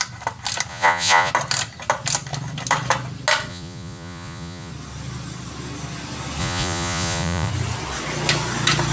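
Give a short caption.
Steel gearbox parts of a stripped Toyota Dyna manual transmission clinking and clicking as they are handled by hand, in clusters of sharp metal clicks.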